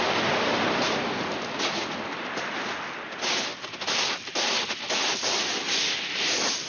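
Small waves washing up a shingle beach with a steady hiss. From about halfway in, a string of sharp, irregular crunches and knocks close to the microphone as a person moves about on the shingle right beside the camera.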